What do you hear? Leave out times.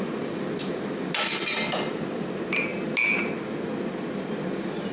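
Steel tongs and a hammer clinking and clattering on an anvil as they are set down and handled.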